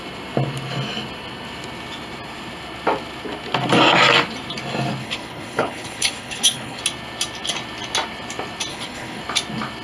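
A broken-off piece of wood being rubbed and pressed back into place against a wooden board by hand: a short scraping rub about four seconds in, then a run of light wooden clicks and taps, about two a second.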